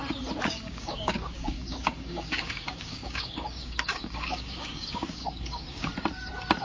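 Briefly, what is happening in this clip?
Fish pieces being turned and rubbed by hand in a steel plate, with many small clicks and taps. Chickens cluck a few times in the background.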